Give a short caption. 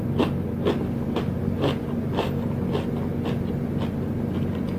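A person biting into and chewing a crunchy potato chip.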